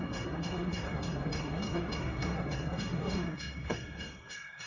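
Passenger train running with a dense steady rumble; about three and a half seconds in, this gives way to a regular rhythmic clicking of about three beats a second.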